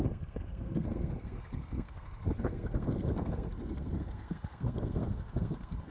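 Wind buffeting the microphone in loud, irregular gusts of low rumble.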